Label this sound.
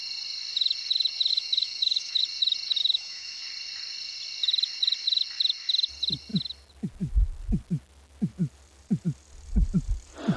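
cricket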